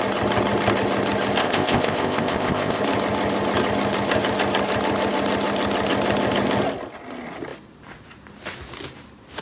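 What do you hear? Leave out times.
Domestic sewing machine running steadily in free-motion quilting, with rapid needle strokes over a constant motor hum.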